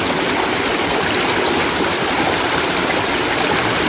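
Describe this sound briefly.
Water rushing steadily, an even hiss with no pauses or changes.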